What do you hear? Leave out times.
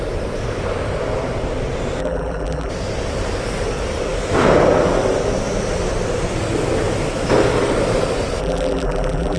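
Several 1/12-scale electric GT12 RC cars racing on a carpet track, their motors making a steady, wavering high whine.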